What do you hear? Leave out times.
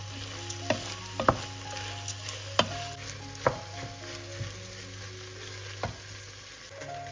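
Rice and browned minced meat sizzling in a nonstick pot while a wooden spoon stirs them, toasting the freshly added rice. Sharp knocks come irregularly as the spoon hits the pan.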